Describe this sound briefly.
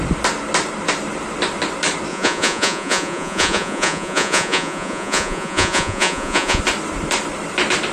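Chalk writing on a chalkboard.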